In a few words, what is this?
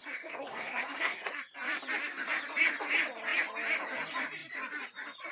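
chickens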